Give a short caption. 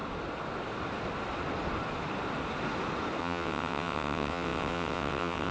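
Sea surf surging and washing over a rock ledge, a steady rush of water that slowly grows louder.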